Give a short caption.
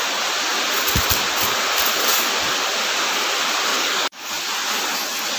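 Steady background hiss of room noise.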